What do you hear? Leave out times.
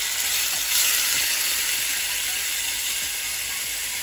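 Diced tomatoes sizzling in hot oil with fenugreek seeds in a stainless steel pot. The sizzle fades slowly as the tomatoes cool the oil, and a wooden spatula scrapes now and then as they are stirred.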